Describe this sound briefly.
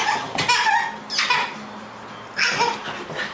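A dog's excited, high-pitched yelps and barks during play, five or six short bursts in a row, with some baby laughter among them.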